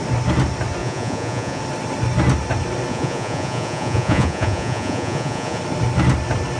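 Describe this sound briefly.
Haas SL-10T CNC lathe running.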